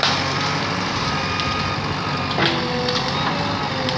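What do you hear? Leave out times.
JCB backhoe loader's diesel engine running steadily under load as its backhoe arm pushes into a clump of bamboo. The stalks crack and splinter in bursts.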